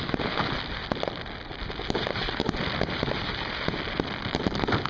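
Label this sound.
fireworks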